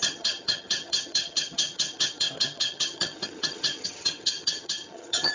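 Rapid, even metal-on-metal tapping on a car door hinge, about five light strikes a second, each with a short ringing note; the tapping stops about four and a half seconds in, followed by one last ringing clink.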